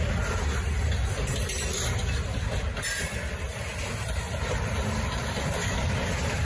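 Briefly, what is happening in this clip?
A freight train of tank cars rolling past at close range, its steel wheels rumbling over the rails, with recurring stretches of high-pitched wheel squeal.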